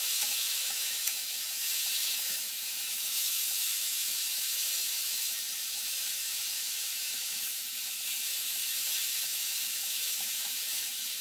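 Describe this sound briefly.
Carrots frying in a hot pan.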